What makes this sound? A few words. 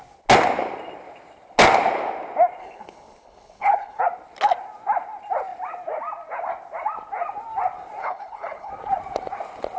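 gunshot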